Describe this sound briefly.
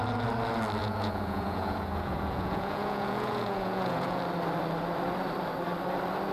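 Cheerson CX-20 quadcopter's brushless motors and propellers whining in flight, heard through the camera mounted on the drone; the pitch of the whine rises and falls again and again as the throttle changes, over a low rumble of wind noise.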